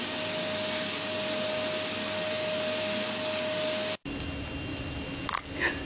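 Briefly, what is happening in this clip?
A vacuum cleaner running steadily with a constant whine, its hose nozzle held against a cat's fur.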